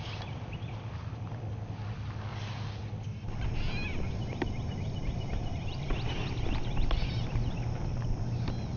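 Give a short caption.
Birds calling and chirping over a steady low hum.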